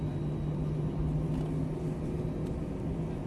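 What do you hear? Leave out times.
Airliner cabin noise while taxiing: a steady low rumble from the turbofan engines at low thrust and the rolling airframe.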